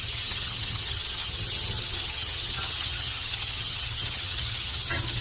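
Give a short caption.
Smash burger patties and buttered buns sizzling steadily on a hot flat-top griddle.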